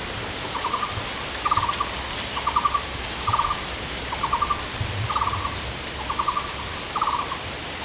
東富村, Guangfu Township - Next to the woods
Beside bamboo, Birdsong sound, Insects sound, Cicadas sound, Traffic Sound, Very hot weather
Zoom H2n MS+XY